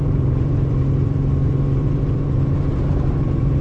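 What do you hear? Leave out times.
Helicopter in flight.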